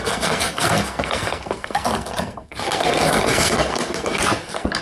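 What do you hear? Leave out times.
A mailing envelope and its packaging being torn open and handled.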